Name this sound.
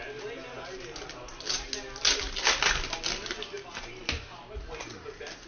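card packs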